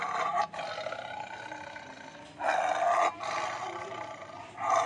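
Lion giving three loud, rough roaring calls, the first right at the start, the second about two and a half seconds in, and the third starting near the end.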